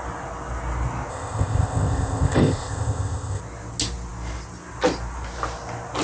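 Objects being handled and put down: four short, sharp knocks, the loudest about two and a half seconds in, over a low steady hum.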